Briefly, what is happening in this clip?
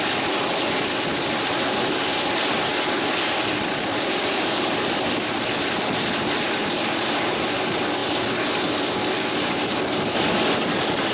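Steam-hauled passenger train running at speed, heard from an open carriage window: a loud, steady rush of wind and wheel noise, with a thin steady high tone running through most of it.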